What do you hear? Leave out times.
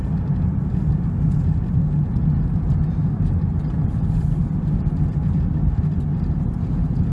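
Steady low road rumble inside a moving car.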